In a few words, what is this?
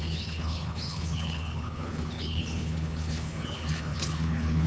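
bird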